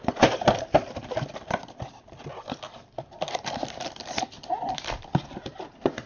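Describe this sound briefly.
Foil trading-card pack wrappers crinkling and crackling as they are torn open and handled, in a quick, irregular run of sharp crackles.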